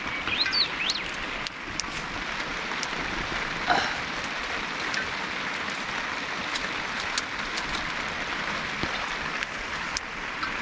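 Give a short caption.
Steady rain falling, with scattered drops ticking close by. A bird chirps briefly a couple of times.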